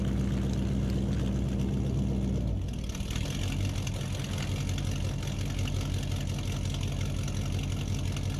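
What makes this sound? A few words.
engine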